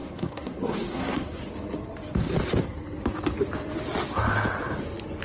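A shopping tote rustling as a cardboard shoebox is handled and slid out of it, with two sharp knocks from the box about two seconds in, the loudest sounds, and a few lighter clicks after them.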